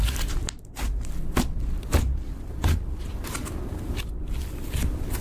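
Thick pink makeup slime being stretched and squeezed by hand, giving irregular sticky crackles and small air-bubble pops over a low rumble of handling.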